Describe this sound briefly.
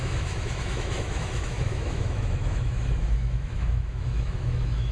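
Double-stack intermodal well cars rolling past at speed: a steady, loud rumble of steel wheels on rail.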